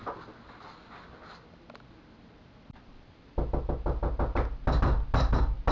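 Rapid knocking on a closed door, about six knocks a second, starting about three and a half seconds in and growing louder near the end.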